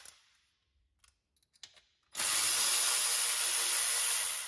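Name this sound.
electric ratchet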